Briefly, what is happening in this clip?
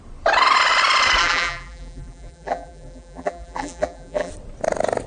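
Ferret making a string of short vocal bursts.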